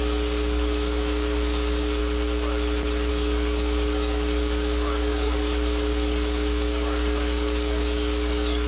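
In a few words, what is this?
songbird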